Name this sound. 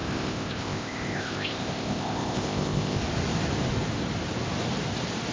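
wind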